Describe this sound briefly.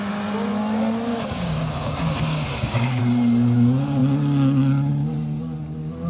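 Rally car engine running hard. Its pitch falls as the car slows into a corner, holds.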